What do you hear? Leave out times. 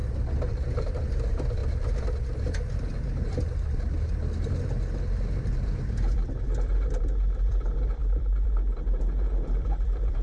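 Four-wheel-drive vehicle driving over a rough, rocky track: a steady low rumble of engine and tyres with scattered knocks and rattles, heard from a camera mounted on the bonnet.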